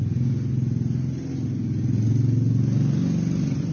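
Motor scooter engine running steadily, its pitch and loudness rising slightly for a moment about two seconds in, as if the throttle is blipped lightly.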